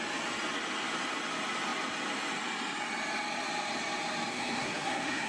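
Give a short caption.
Portable wet/dry shop vacuum running steadily at full power, fed from a power inverter wired to a 12-volt battery.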